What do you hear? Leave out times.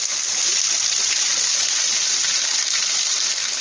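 Low-flow waterfall: thin streams of water falling free from a cliff and spattering onto rocks below, a steady splashing hiss without roar. The flow is low because the river is nearly dry.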